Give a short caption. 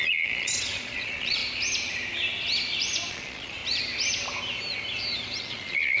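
Many small birds chirping and twittering.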